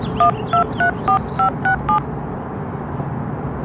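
Touch-tone telephone keypad dialing: seven quick two-tone button beeps, about three a second, starting about half a second in and stopping a little after two seconds.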